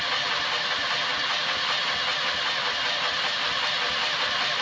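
VW bus air-cooled flat-four engine cranking on its starter with an uneven cranking cadence: only three cylinders have compression, so one stroke in each cycle is weak and the cranking speeds up through that spot.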